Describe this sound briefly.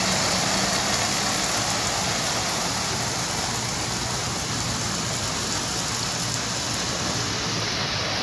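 Garden sprinklers spraying water that falls like rain: a steady hiss and patter.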